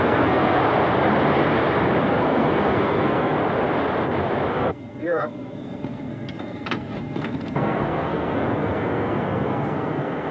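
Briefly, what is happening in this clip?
Jet airliner engines at takeoff power.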